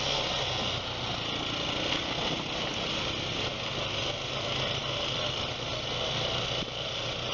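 ATV engine running steadily as the four-wheeler rides along a dirt trail, under a continuous rushing noise of the ride.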